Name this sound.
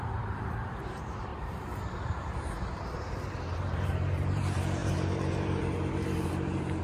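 engine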